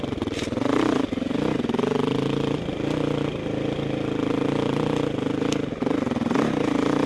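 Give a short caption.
Four-stroke single-cylinder dirt bike engine, heard from the rider's helmet, revving up and easing off again and again as the throttle is worked along a rough bush trail. A few sharp knocks from the bike over the rough ground come through at intervals.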